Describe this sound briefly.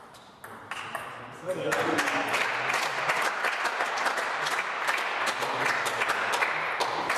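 Table tennis play: the ball clicking off bats and the table in rallies, with two long stretches of loud crowd shouting and cheering between points.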